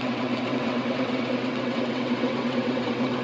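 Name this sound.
lathe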